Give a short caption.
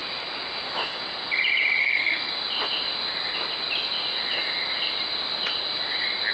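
Night-time rainforest insect chorus.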